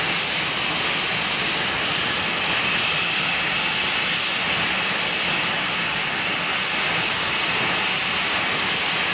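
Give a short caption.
Airbus A321's twin jet engines running at taxi power as the airliner rolls by. A steady jet noise with a thin, high, constant whine above it.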